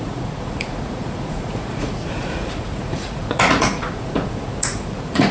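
A few sharp clicks and taps over faint room hiss: one small click about half a second in, then a quick cluster of louder clicks from about four seconds on.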